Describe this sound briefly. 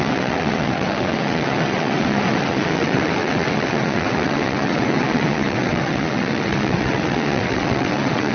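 Steady rush of a rocky stream's rapids, growing slightly louder.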